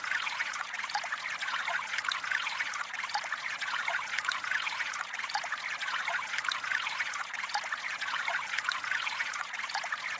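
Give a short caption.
Gently flowing water trickling steadily, with a fine patter of small droplet ticks.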